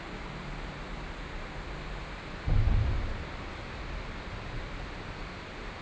Zhongzheng Bridge, Hualien City - In the bottom of the bridge
In the bottom of the bridge
Binaural recordings
Zoom H4n+ Soundman OKM II